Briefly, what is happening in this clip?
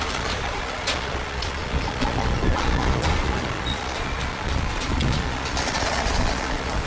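Freight train of open box wagons rolling slowly past.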